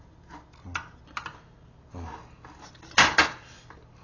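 A wooden spoon knocks and scrapes against a large metal pan of stir-fried fire noodles. There are several short clacks, and the loudest come as a close pair of clanks about three seconds in.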